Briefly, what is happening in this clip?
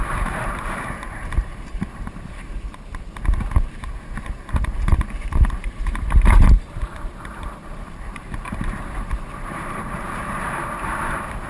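Steel hardtail 29er mountain bike rolling over a rough dirt singletrack, with wind on the microphone. Irregular thumps and rattles come as it rides over ruts and rocks.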